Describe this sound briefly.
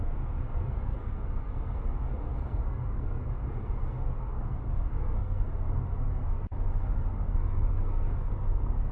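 Steady road noise heard inside a car cabin at highway speed: tyres on wet pavement and the car's own running, with a strong deep rumble.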